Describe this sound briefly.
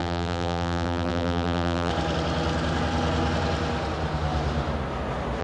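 EMD GP9 diesel-electric locomotive, with its 16-cylinder two-stroke 567 engine, running as it approaches and passes close by with a loaded lumber car, growing louder.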